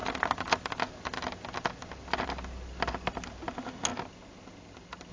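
Handling noise: a quick patter of faint clicks and crackles that dies away about four seconds in.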